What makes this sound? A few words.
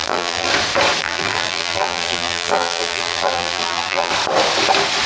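stir-frying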